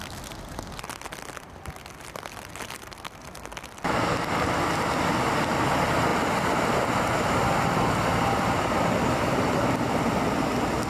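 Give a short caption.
Steady rushing noise of water in a flood, heavy rain and running floodwater, with no distinct events.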